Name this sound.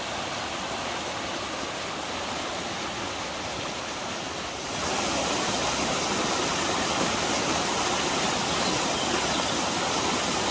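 river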